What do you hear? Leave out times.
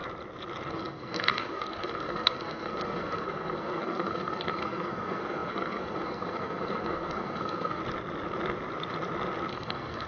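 Water from a fountain jet rushing over an action camera's waterproof plastic housing, heard muffled through the case.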